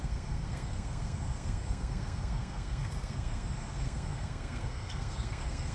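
Outdoor ambience: a steady low rumble with a few faint, scattered high chirps and ticks.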